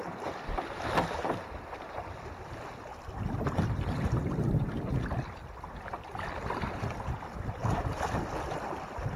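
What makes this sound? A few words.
kayak on river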